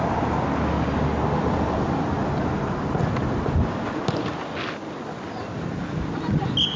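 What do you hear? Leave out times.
Referee's whistle.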